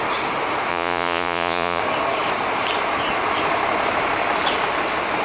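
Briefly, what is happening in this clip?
Irizar PB coach on a Scania K340iB chassis driving slowly past and turning, its rear-mounted diesel engine running steadily.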